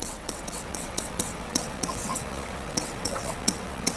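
Stylus scratching and tapping on an interactive whiteboard as a word is written: many short strokes in quick, irregular succession, over a low steady mains hum.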